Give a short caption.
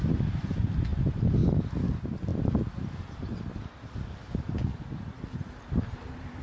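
Wind buffeting the microphone: a loud low rumble that swells and drops with the gusts.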